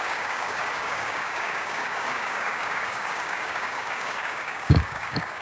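Audience applauding, the clapping thinning and fading out near the end. Two short low thumps about five seconds in, close to the podium microphone.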